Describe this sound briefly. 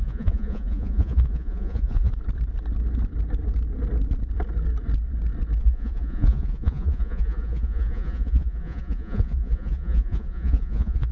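Mountain bike riding a dirt singletrack, heard through a handlebar-mounted camera.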